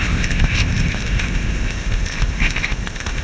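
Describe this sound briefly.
Mountain bike riding fast down a dirt and gravel trail, picked up by a camera on the bike: tyre noise and wind rumble on the microphone, with frequent clicks and knocks as the bike rattles over bumps.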